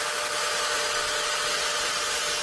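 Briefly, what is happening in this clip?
A power tool running loudly in two long stretches, each with a steady whine over a rough hiss.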